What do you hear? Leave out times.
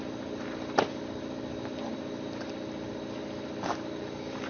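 A motor running steadily, a constant hum at an even pitch.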